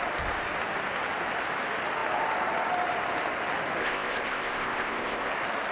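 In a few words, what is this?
audience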